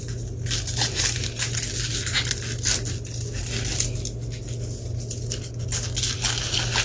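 Foil wrapper of a Topps Big League baseball card pack being torn open and crinkled by hand: a dense crackle that eases off for a moment a little past the middle, then picks up again. The pack is opening awkwardly.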